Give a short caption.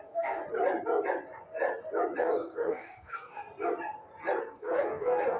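Shelter kennel dogs barking over and over.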